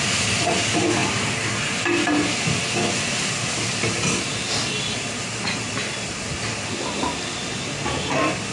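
Chopped onion, carrot, tomato and cashews sizzling in oil in a metal pan while a spatula stirs them. A few sharp taps of the spatula against the pan stand out, the loudest near the end.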